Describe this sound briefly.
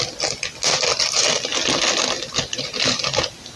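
Thin plastic bag crinkling as it is handled and rummaged.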